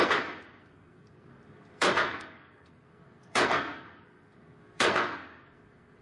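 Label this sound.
pistol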